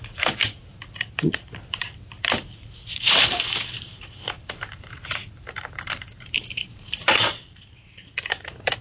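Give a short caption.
.22 rifle being reloaded by hand: the magazine and action click and clack at uneven intervals.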